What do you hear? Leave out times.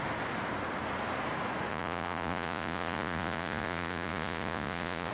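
Steady road traffic noise: a continuous rush of cars passing on a city street.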